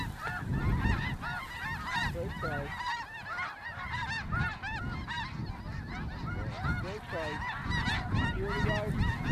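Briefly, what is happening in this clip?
A large flock of snow geese calling overhead: a dense, continuous chorus of many overlapping high honks.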